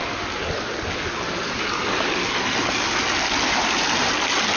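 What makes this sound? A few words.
fountain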